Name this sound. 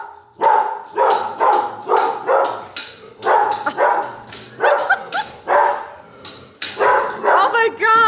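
dog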